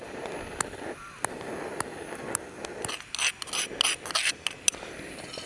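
Black peppercorns being crushed and ground in a stone mortar with a stone pestle: gritty scraping and rubbing of stone on stone, broken by sharp clicks, which come thicker between about three and five seconds in.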